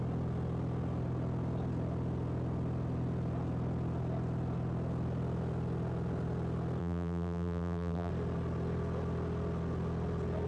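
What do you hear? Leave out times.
Light aircraft's piston engine and propeller droning steadily, heard from inside the cabin.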